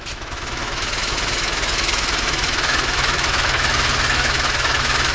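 An 18-inch Dayton Audio subwoofer driver in free air playing a test tone of about 20 Hz, growing louder as it is turned up. Things on the bench rattle and buzz with the vibration, and the buzz gets stronger about three seconds in.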